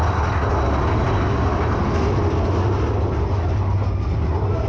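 Mine-train roller coaster cars rolling along the track: a steady, loud, low rumble of wheels on rails, heard from a seat in the moving car.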